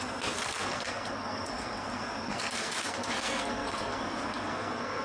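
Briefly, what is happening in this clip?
Food sizzling in a frying pan.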